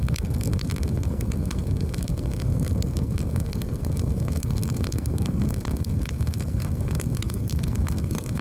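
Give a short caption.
Fireplace ambience: a wood fire crackling.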